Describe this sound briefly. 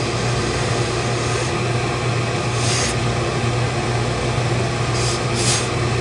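Industrial steam pressing iron at work on shirt fabric.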